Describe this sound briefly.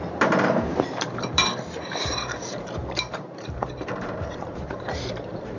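A metal spoon and chopsticks clinking and scraping against a ceramic bowl while stirring and lifting noodles in soup, with slurping and chewing of the noodles.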